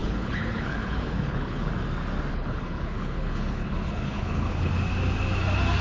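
City street traffic: a steady rumble of passing cars, with a vehicle engine's low drone swelling in the second half, and a faint steady high whine over the last few seconds.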